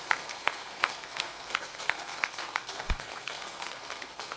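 Audience applauding, with a steady beat of claps about three a second running through it, and a single low thump about two and a half seconds in.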